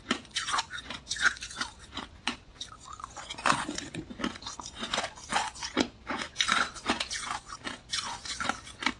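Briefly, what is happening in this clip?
Hard clear ice being bitten and chewed: small round ice balls crack and crunch between the teeth in a dense, irregular run of sharp snaps.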